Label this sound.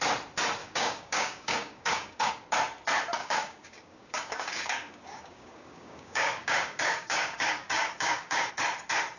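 hammer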